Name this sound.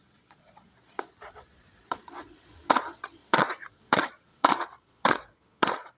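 soap bar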